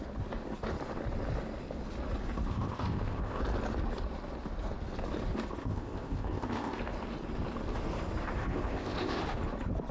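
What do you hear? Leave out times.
Mountain bike descending a trail at speed: wind rushing over the camera microphone over the rumble of tyres on dirt and the rattle of the bike.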